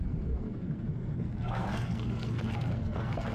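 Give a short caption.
Steady low hum of a boat engine running over water, with water lapping and splashing close by.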